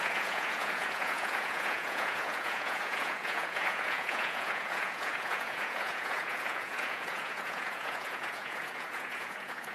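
Audience applauding steadily, a dense crowd of hand claps that cuts off suddenly near the end.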